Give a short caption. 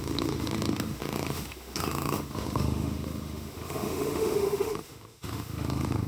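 Kitten purring steadily and close up while it grooms, with soft wet licking sounds from washing its paw over the purr.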